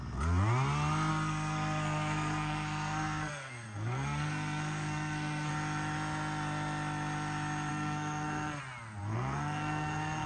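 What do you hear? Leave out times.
Mitsubishi TL33 33cc two-stroke backpack brush cutter engine idling.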